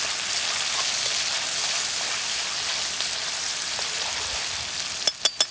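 Food sizzling as it fries in hot oil in a pan, a steady hiss. Three sharp clicks come close together near the end.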